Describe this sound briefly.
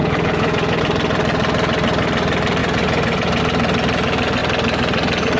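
Daihatsu CLMD 30 marine diesel engine running steadily at idle, around 1,000 rpm.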